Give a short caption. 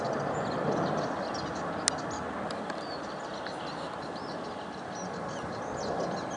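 Distant steady roar of an Airbus A320-family jet airliner's engines as it rolls out along the runway after landing.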